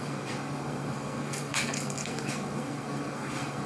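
A cat's paws and claws scraping and clicking on a laminate floor as it tussles with a toy mouse, with one sharp click a little under two seconds in and a smaller one just after, over a steady low hum.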